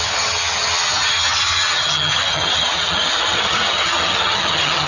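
Steady, loud hiss with a low hum underneath, unchanging throughout.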